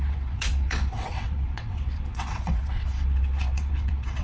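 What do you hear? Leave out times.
Cosmetic product packaging being handled and opened by hand: scattered clicks, crinkles and snips.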